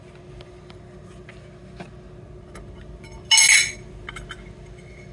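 Tin cans knocking together and being set down on a stone countertop: a sharp double clink about three and a half seconds in, a few light taps, and another double clink at the very end.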